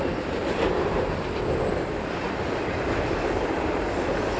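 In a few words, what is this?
freight train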